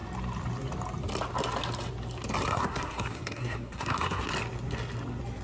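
Water and coffee poured over ice in plastic cups, with ice clinking and crackling in three short bursts over a steady low hum.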